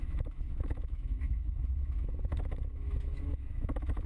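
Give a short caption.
A small car's engine heard from inside the cabin during hard driving on a dirt track, its revs rising and falling with the gear changes, over a heavy rumble and frequent knocks from the rough ground.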